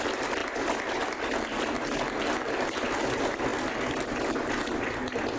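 Audience applauding: many hands clapping in a dense, steady stream.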